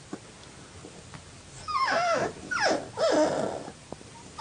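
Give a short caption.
A puppy whining and yelping in play as it mouths a person's fingers.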